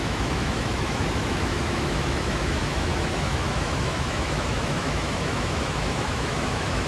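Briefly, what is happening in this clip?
Steady, even rushing hiss of background ambience in an indoor garden atrium, with no distinct events.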